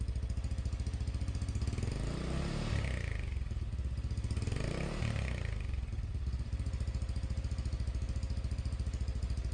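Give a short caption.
Yamaha NMAX 155 scooter's single-cylinder engine running through an aftermarket OPP Podium power pipe exhaust. It idles steadily and is revved several times, the note rising quickly and falling back to idle each time.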